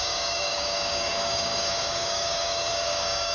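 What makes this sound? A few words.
machine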